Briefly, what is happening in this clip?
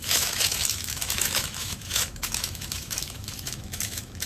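Wrapping material being handled and folded, crinkling in a dense, irregular run of crackles, as the homemade chocolate bars are wrapped by hand.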